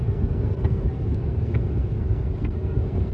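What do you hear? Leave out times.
Inside a moving car on a wet highway: steady low road and engine rumble with tyre noise on the wet surface, under a faint steady hum.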